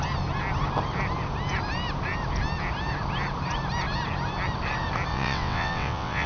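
A flock of birds calling in a steady stream of short, overlapping calls, several a second, over a faint low rumble.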